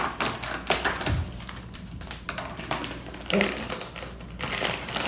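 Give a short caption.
Scissors snipping through a plastic bag.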